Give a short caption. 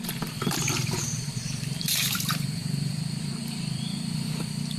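A shallow muddy stream trickling faintly under a low steady hum.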